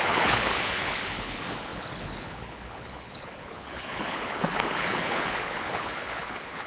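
Ocean waves washing onto a shore. One swell comes at the start and another about halfway through; each rises and then draws back.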